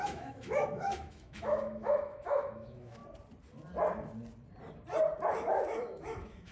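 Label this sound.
dog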